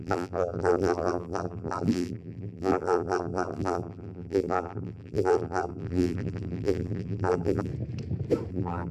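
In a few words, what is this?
dog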